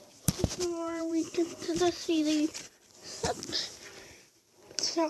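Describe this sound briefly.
A high-pitched voice in short phrases separated by pauses, with no clear words.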